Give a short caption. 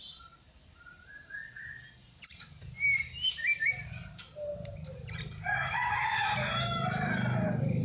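Domestic canary singing in scattered bursts of chirps and quick trills.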